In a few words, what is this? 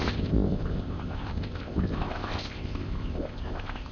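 kayak paddle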